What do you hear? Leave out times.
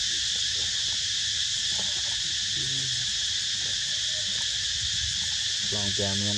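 A steady, high insect chorus drones throughout.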